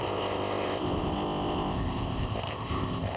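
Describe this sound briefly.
Pit bike's single-cylinder four-stroke engine revving up and falling back again and again as the rider accelerates, shifts and rolls off along a dirt track.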